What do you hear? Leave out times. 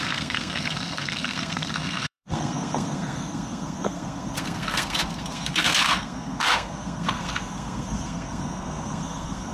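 Hot oil sizzling and bubbling in a cast-iron skillet as battered fish and spot prawns deep-fry.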